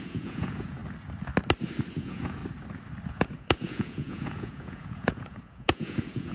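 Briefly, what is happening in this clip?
Jiangfeng 'The Wolf' 2-inch 48-shot fireworks cake firing.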